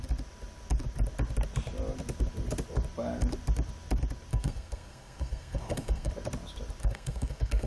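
Typing on a computer keyboard: a run of quick, irregular key clicks.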